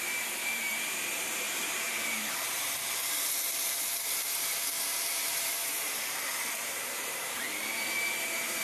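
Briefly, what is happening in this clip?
Shark upright vacuum cleaner running while being pushed across carpet: a steady motor whine over a rushing hiss.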